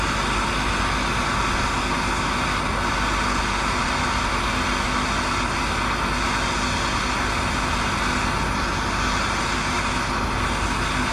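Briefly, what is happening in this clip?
Hand-held MAP gas torch burning with a steady hiss, its flame held on a seized bolt at the front hub to heat it loose.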